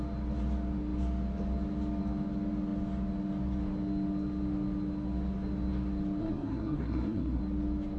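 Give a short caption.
Garaventa six-seat chairlift running, its machinery giving a steady hum over a low rumble.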